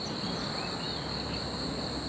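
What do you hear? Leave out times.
Insects calling steadily in one continuous high-pitched drone.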